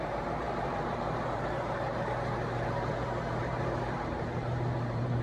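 Kirovets K-744 tractor's diesel engine running steadily, just started after a major overhaul; its low drone grows stronger near the end.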